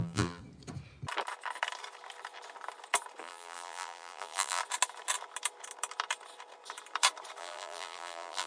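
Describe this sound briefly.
Screwdriver clicking and scraping against a plastic shower drain as a rubber drain gasket is pried and pushed into place around the pipe: a long, irregular run of small clicks and rattles.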